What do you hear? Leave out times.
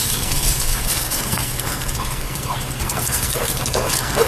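Two dogs playing on dry grass.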